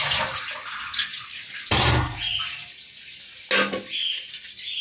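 Water running from a kitchen tap, fading away within the first second. Then a heavy thump about two seconds in and a sharp knock just before four seconds.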